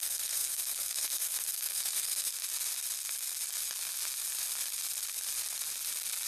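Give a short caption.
Elk steak searing in hot oil in a pan: a steady sizzle with a few sharp pops.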